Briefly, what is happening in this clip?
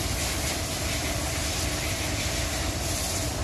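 A steady, loud mechanical drone with a low rumble and a constant hum.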